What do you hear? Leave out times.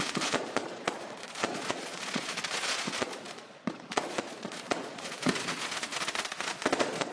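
Fireworks going off in quick succession: a dense run of bangs and crackling star bursts.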